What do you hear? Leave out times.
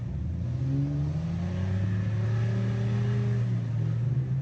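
Lifted Jeep Wrangler's engine revving in repeated bursts as it crawls up a steep, rutted rock-and-clay trail. The revs rise and fall over and over.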